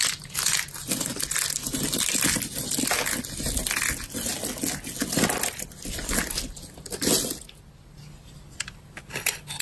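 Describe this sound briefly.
Dry soap crunching and crackling as it is crushed by hand and cut with a knife into thin slices, in crackly bursts with short lulls between them.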